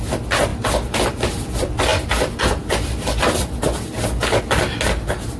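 Tarot cards being shuffled by hand: a continuous run of quick, crisp flicks, several a second.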